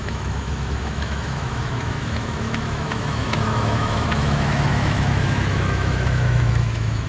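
Stroller wheels rolling on an asphalt road, a steady rumble with light footstep clicks. The rumble swells louder between about three and six and a half seconds in, then settles back.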